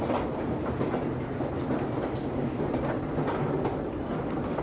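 Old wooden escalator at Macy's running, its treads giving a steady rattling clatter of rapid clicks. The steps are a little loose and noisy with age.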